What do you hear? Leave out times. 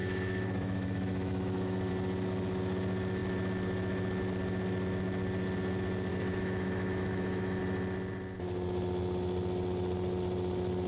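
Rans Coyote ultralight's engine and propeller droning steadily, heard from inside the cockpit.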